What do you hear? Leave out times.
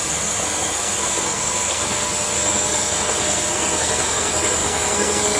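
Front-loading washing machine spinning up toward an 800 rpm spin: a steady motor whine that climbs slowly in pitch.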